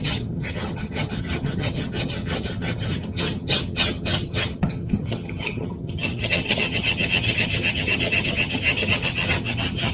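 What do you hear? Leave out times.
Sandpaper rubbed by hand over the leather toe box of a Nike SF Air Force 1 sneaker, lightly roughing up the surface so paint will hold.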